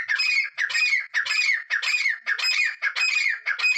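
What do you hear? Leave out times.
Grey francolin calling.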